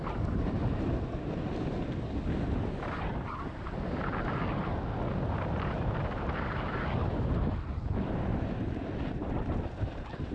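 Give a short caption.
Wind rushing over the camera microphone while a snowboard slides and scrapes over groomed snow, rising and falling in loudness with the rider's speed and turns.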